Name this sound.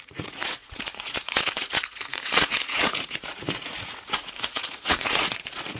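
card pack wrapper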